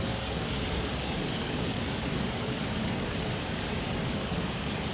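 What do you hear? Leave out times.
Grain bin unload auger and floor sweep auger running, grain rushing through them in a steady mechanical drone.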